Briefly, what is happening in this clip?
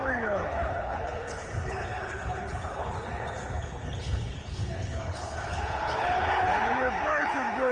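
Basketball game in a gym: the ball bouncing on the hardwood court amid voices of players and onlookers, echoing in the large hall.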